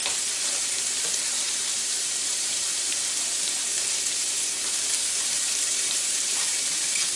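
Spam with diced tomatoes, green chilies and peas sizzling steadily in an 8-inch Copper Chef square pan on a glass-top stove burner. A few light clicks come near the end.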